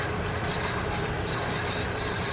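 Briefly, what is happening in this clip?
A whisk stirring a thin milk-and-flour sauce in a nonstick saucepan, a continuous swishing with small clicks and scrapes as the wires hit the pot's sides and bottom, over a steady low hum.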